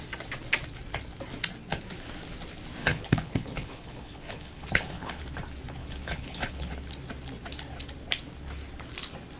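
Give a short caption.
A dog gnawing a chew stick held between its front paws: irregular crunches and sharp clicks of teeth on the chew.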